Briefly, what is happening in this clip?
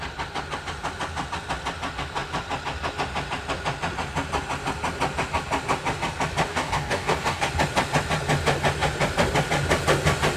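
SECR O1 Class 0-6-0 steam locomotive working under steam, its exhaust beating in a fast, even rhythm as it approaches.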